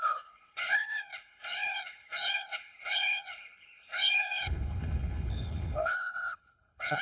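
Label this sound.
peacock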